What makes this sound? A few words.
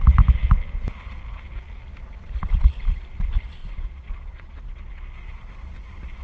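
wind and water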